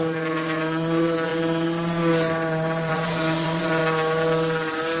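Air-powered orbital sander running with a steady pitched hum as it sands a wooden cabinet top; a louder hiss joins about three seconds in.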